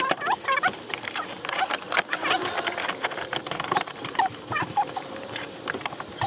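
Handling noise as a metal harness bar is fitted against a car's plastic pillar trim and seatbelt mount: many quick clicks and taps, with short high squeaks among them.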